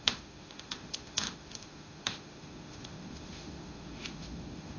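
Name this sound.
hands on card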